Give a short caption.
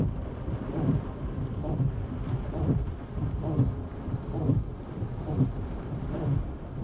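Heavy thunderstorm rain pelting a car's roof and windshield, heard from inside the cabin as a dense roar that keeps swelling and easing.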